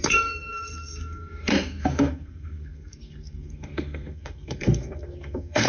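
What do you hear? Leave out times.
Clicks, knocks and clinks from handling a Nespresso Vertuo Next coffee machine and its capsules: the head is opened, a capsule is set into the holder and the head is shut.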